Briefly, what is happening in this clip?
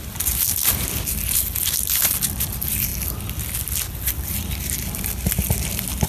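Dry, papery birch-bark flakes and clothing rustling and crinkling as the bark is stuffed into a jacket pocket.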